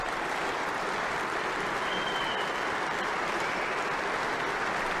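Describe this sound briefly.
Large hall audience applauding steadily, a dense, even clapping that holds at one level without letting up.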